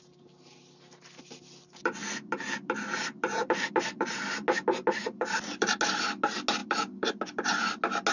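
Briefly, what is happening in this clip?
Metal putty knife scraping softened old finish and chemical stripper off a wooden panel, in runs of quick rasping strokes with short pauses between. In a quieter stretch the wood is rubbed down with a rag.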